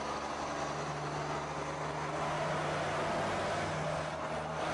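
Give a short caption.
Diesel engines of two tractors, a Swaraj 855 and a Sonalika, running hard under full load as they pull against each other in a tug-of-war.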